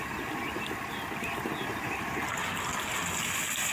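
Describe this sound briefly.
Motor grader's diesel engine running while it spreads gravel, with wind rumbling on the microphone.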